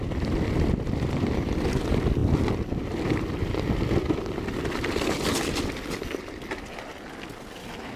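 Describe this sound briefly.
Wind rushing over the camera microphone with the rumble and rattle of a YT mountain bike's tyres and frame on a rough rocky descent at speed.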